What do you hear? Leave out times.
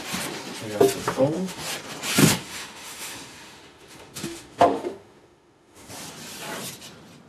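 Crinkling plastic wrapping and cardboard being handled as the stove is lifted out of its box.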